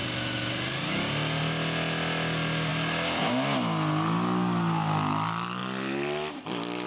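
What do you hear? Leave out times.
Suzuki TL1000 V-twin engine of a racing sidecar outfit idling.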